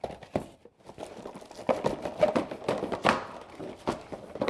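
Plastic cling wrap crinkling and crackling as it is pulled from its box and stretched over a bowl, a busy run of irregular crackles that picks up about a second in.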